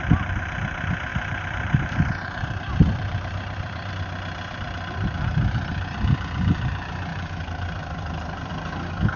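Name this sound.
tractor engine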